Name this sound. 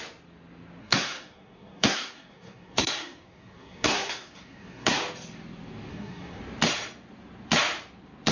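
air pistol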